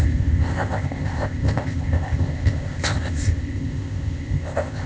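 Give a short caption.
Pen writing on paper in short, irregular strokes over a steady low hum.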